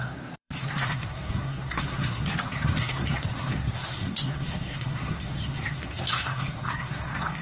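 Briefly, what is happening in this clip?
Water splashing and sloshing in a large aluminium basin as a whole plucked chicken is washed by hand, with a few sharp clacks.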